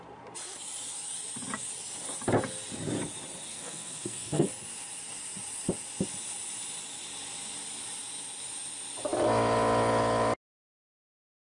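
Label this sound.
air hose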